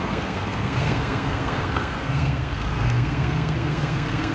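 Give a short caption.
Steady road traffic noise from cars on a town street.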